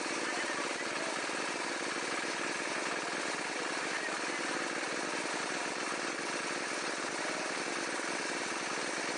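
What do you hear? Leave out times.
A small engine running steadily with a continuous rattling clatter.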